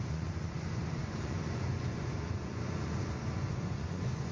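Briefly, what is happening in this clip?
Bus engine running steadily as the bus drives along, heard from on board, with a constant low hum.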